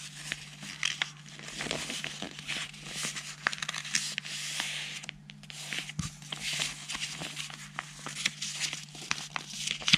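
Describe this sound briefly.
A sheet of white paper being folded and creased by hand: irregular rustling and crinkling with many short, sharp crackles as the folds are pressed flat.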